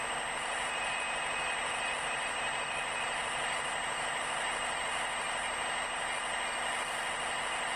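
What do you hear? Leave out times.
Radio-controlled scale hydraulic excavator running steadily with a constant whine as it digs, swings and moves its arm.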